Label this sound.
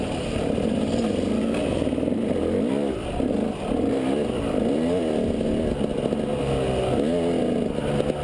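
vehicle engine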